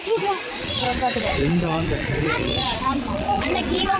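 Overlapping chatter of several voices, children among them, with no clear words.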